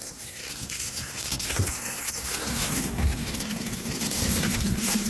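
Water spraying from a handheld garden hose nozzle onto grass, a steady hissing spray.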